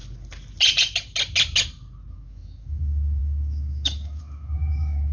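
Javan kingfisher giving a harsh, rattling squawk of about six quick notes around half a second in, followed a couple of seconds later by a single sharp click over a low rumble.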